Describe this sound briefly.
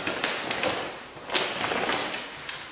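Plastic sheeting of a spray-painting tent rustling in three irregular swells.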